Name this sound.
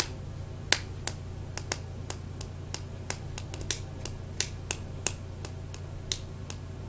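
clicks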